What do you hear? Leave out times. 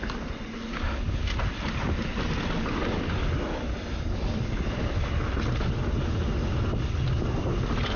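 Wind buffeting the microphone while a 2021 Trek Slash 7 mountain bike rides down a dirt flow trail, with tyre noise and frequent knocks and rattles from the bike over bumps.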